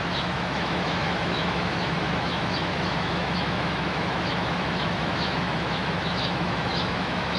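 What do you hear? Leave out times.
Skunk River floodwater rushing steadily around posts and signs.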